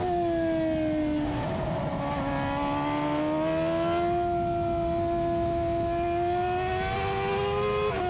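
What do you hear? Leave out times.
Onboard sound of an F1000 open-wheel race car's 1000 cc motorcycle-derived engine at racing speed, heard over wind and road noise.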